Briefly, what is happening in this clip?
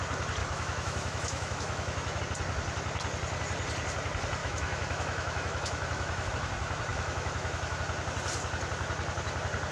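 An engine running steadily: a low, evenly pulsing hum under a steady hiss, with a few faint clicks.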